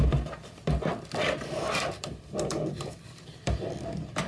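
Hard clear-plastic clamshell packaging being handled and wrestled open on a wooden table: a few sharp knocks and clacks, with stretches of plastic rubbing and crinkling in between.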